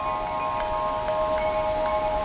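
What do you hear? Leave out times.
Wind chimes ringing, many overlapping ringing tones sounding and dying away, over a rush of wind.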